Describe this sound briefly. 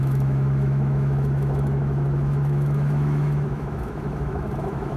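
Car cabin noise while driving at motorway speed: a steady low drone of tyres and engine with road rush.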